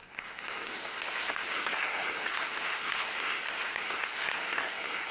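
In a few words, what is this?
applause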